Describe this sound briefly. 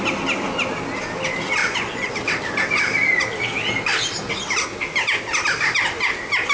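Jackdaws calling in a squabble at a chimney nest.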